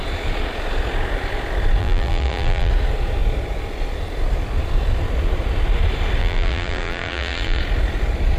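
Fixed-wing aircraft engine noise: a steady wash of sound over a deep, uneven low rumble, briefly growing brighter about seven seconds in.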